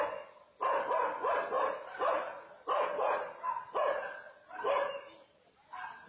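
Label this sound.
dog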